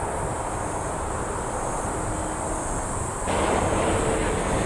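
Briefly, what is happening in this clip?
Boeing 787-8 jet engines at takeoff thrust, a loud, steady rush of engine noise as the airliner rolls and lifts off.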